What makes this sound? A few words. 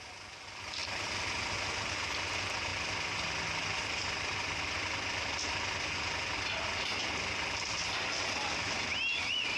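crane engine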